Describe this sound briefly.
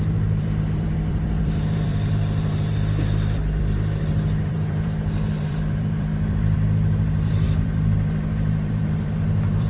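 Motor-sailer's inboard engine running at a steady speed, a constant low drone, heard from inside the wheelhouse.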